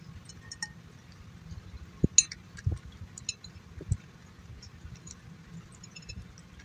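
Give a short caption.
A cat eating dry kibble from a clear glass plate: irregular crunching and small clicks of kibble and teeth against the glass.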